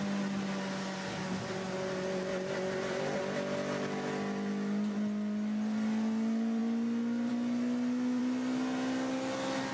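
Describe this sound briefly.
VW Golf III GTI 16V race car's two-litre four-cylinder engine running hard at racing speed, heard from inside the cabin. Its note climbs slowly and falls back several times.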